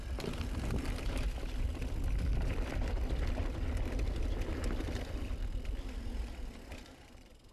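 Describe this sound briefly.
Mountain bike descending a dirt and rock trail: tyres rumbling over the ground, with rattling knocks from the bike over rocks and roots and wind rumble on the camera microphone.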